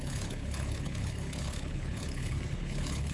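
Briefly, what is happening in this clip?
Steady low rumble of a vehicle driving slowly over a muddy dirt road, engine and tyre noise heard from inside the cab.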